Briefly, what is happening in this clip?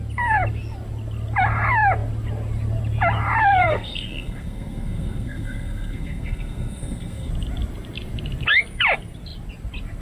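A bird calling.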